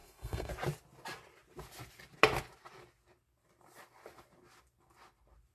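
Handling noise as a book is moved across a wooden tabletop: soft rustles and small clicks, with one sharp knock about two and a half seconds in, then a few faint taps.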